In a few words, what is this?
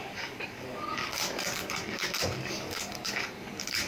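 puri shells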